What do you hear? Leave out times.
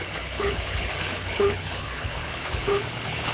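HO-scale slot cars running on a plastic track, a steady low hum from their small electric motors.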